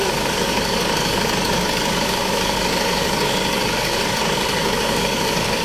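Mahindra SUV's engine idling steadily.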